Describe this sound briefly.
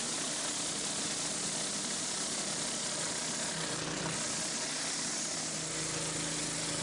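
A pressure washer's engine running steadily, with the hiss of water spraying from a 14-inch spinning-bar surface cleaner scrubbing concrete.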